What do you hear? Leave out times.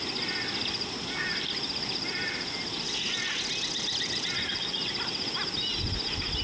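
Wild bird calls, many short chirps and some honking calls, over a steady high insect drone, with a few low thumps.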